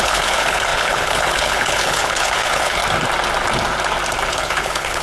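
Audience applauding: a dense, steady patter of many hands clapping that thins out and fades near the end.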